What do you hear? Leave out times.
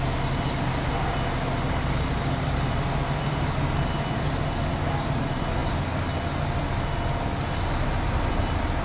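Steady, loud motor-vehicle engine rumble.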